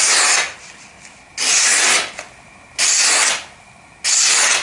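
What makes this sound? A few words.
knife cutting paper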